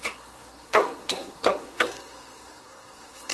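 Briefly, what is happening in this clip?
Steel washer and pin clinking and clanking against a backhoe's bucket curl cylinder mount as they are fitted.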